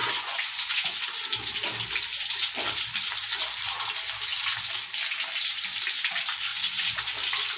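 Hot oil sizzling in a wok: a steady hiss with fine crackling running throughout.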